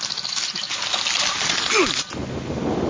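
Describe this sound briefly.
A catapult shot cracks at a roosting pheasant.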